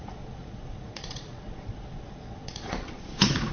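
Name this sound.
computer keyboard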